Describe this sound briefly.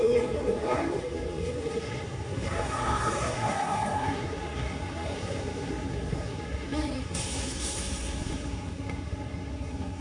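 Amtrak passenger train led by a GE P42DC Genesis diesel locomotive, sounding its multi-chime air horn in a series of blasts.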